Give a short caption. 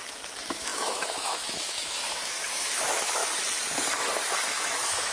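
Chicken pieces frying in oil in a metal kadhai with garlic paste, sizzling as a ladle stirs them, the ladle scraping and knocking against the pan.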